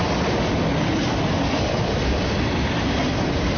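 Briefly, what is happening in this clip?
Freight train of autorack cars rolling past, a steady rumble of steel wheels on rail with rapid clicking over the rail joints.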